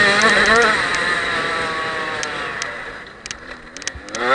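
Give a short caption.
Husqvarna TC 65's two-stroke single-cylinder engine revving hard under riding on a dirt motocross track, its pitch climbing and falling again and again as the rider works the throttle and gears.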